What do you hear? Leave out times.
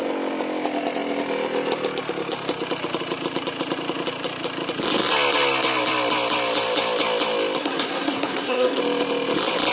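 Yamaha Blaster's single-cylinder two-stroke engine revving up and dropping off again and again as the ATV is ridden on dirt, with a rapid ticking at lower revs.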